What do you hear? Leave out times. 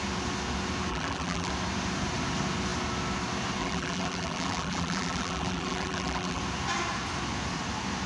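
Steady loud rushing noise with a low hum underneath, broken by three brief knocks.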